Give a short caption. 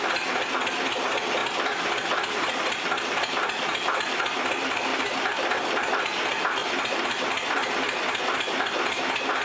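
Zetor 25 tractor's two-cylinder diesel engine running steadily, with an even, rapid diesel clatter.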